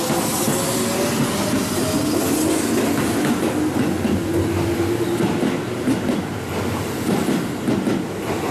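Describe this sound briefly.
Keihan 6000-series electric train pulling out and accelerating past the platform.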